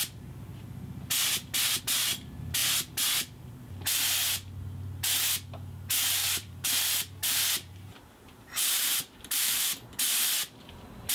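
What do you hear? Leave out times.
Gravity-feed air spray gun spraying Cerakote in short, rapid bursts of hissing air, many quick trigger pulls in a row. A low steady hum runs underneath for most of it.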